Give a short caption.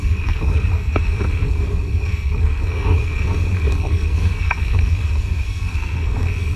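Wind buffeting a boom-mounted action-camera microphone and water rushing and spraying under a windsurf board planing over chop.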